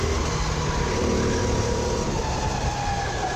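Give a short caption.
Sodi RT8 rental kart's four-stroke engine heard from the driver's seat at racing speed, its pitch climbing as it revs out along the straights and dropping each time the driver brakes for a corner, over and over through the lap.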